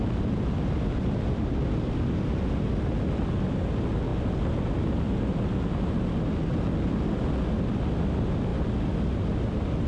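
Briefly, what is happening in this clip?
Steady, loud rush of slipstream air over a Schweizer 1-23 glider in flight, buffeting the microphone. There is no engine, only the airflow.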